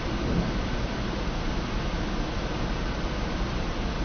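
Room tone: a steady hiss with a low hum underneath, and no distinct events.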